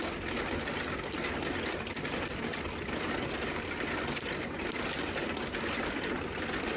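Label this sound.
mahjong table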